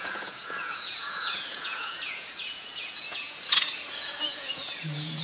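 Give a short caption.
Forest ambience.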